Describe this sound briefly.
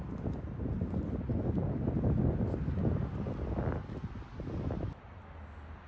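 Wind buffeting a phone microphone, a loud, uneven rumble.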